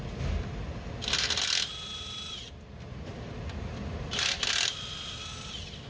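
A hand-held power tool run in two short bursts, each followed by a thin whine that fades out over about a second, over a low steady background rumble.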